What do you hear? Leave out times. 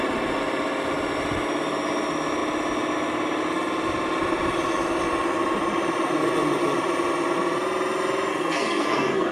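A 1/10-scale RC crawler's electric motor and gear drivetrain whining steadily under load as it crawls up a steep dirt bank. The pitch creeps slightly higher.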